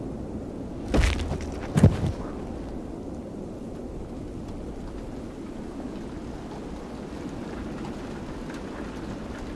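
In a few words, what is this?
hailstorm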